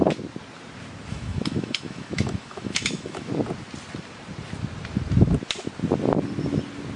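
Tent pitching: scattered sharp clicks and rustling as the KZM X5 tent's poles and fabric are handled, with the loudest click about three seconds in.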